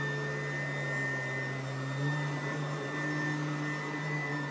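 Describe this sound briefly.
Sanitaire upright vacuum cleaner running on carpet: a steady motor drone with a high whine over a rush of air, its pitch shifting slightly now and then as it is pushed back and forth.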